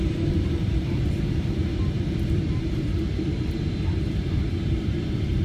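Steady low rumble of a Boeing 777-300ER's GE90 engines and rushing air, heard inside the passenger cabin during the descent on approach to landing.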